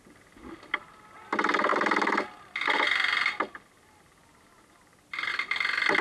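Airsoft rifle firing three rapid full-auto bursts of fast, evenly spaced clicks, the last ending with a couple of sharp cracks.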